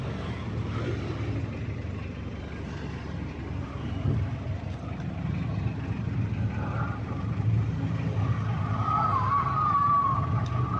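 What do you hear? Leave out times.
Bucket truck's engine running steadily.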